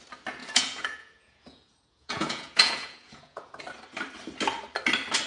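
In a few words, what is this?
firewood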